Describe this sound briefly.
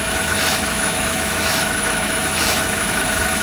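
Wood lathe running at a steady speed, a constant motor hum and whine with several steady tones.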